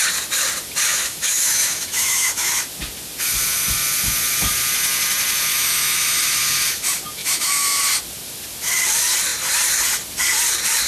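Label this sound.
toy motor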